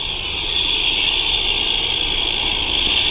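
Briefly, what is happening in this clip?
Regner live steam garden-railway train running, heard close up from on board: a steady hiss over a low rolling rumble.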